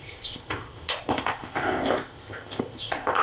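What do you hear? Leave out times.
Kitchen utensils knocking and clinking as they are set into holders: a knife going into a wire rack, wooden cutting boards and wooden spoons and spatulas set into ceramic utensil holders.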